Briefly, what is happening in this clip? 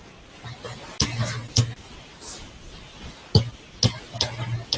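Scattered sharp clicks, about ten at irregular intervals, from picking pen tools and colours in drawing software on a computer.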